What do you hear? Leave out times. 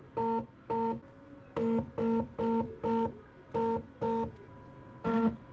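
NEMA 17 stepper motor driving the CNC's belt axis back and forth in short moves.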